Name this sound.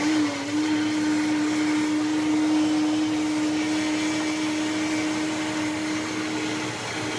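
blender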